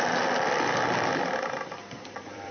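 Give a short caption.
Tri-ang model train of tank wagons and a diesel locomotive running past close by.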